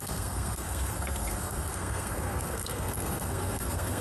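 Raw shell-on shrimp being laid onto a hot gas grill's grate, giving soft, wet contact sounds and a few scattered crackles over a steady low rumble.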